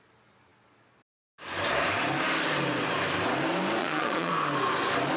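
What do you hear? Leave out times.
After a faint hum.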